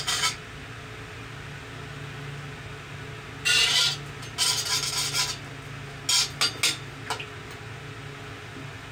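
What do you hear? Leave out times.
Metal slotted spatula scraping and clinking against a wok in repeated short bursts as fried fish pieces are scooped out of the soup.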